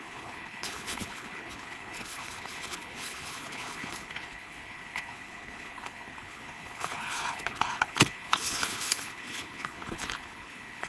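Handheld camera handling noise: scattered clicks and rustles, thickest about seven and a half to nine and a half seconds in, over a faint steady high whine.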